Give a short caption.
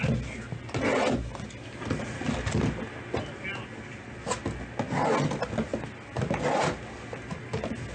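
A cardboard box of trading cards handled and opened by hand: scattered short rubbing and tearing sounds with quiet gaps between them.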